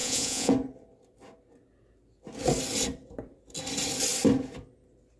Sound effects > Other mechanisms, engines, machines
COMAv-Samsung Galaxy Smartphone, CU Seerite 6X6 Opaque Projector, Focus, Slide In, Out Nicholas Judy TDC
A Seerite 6X6 Opaque projector sliding focus in and out.
slide, out, seerite-6x6-opaque, foley